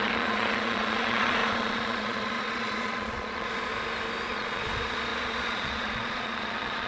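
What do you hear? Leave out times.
Logo 550SX electric RC helicopter flying at a distance.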